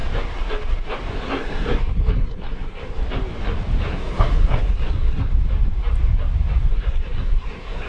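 Steam locomotive working, its exhaust beating in a quick, even run of chuffs with hissing steam, over a low rumble.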